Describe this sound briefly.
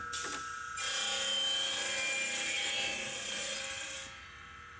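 Automatic wedge saw cutting wooden strips.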